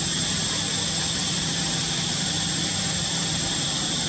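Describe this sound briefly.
A steady, unchanging drone of noise with a constant high whine through it, without breaks or distinct events.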